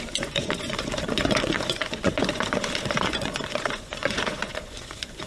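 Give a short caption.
Dry reformed gym chalk being crushed and crumbled by hand: irregular crunching and crackling as hard pieces break apart.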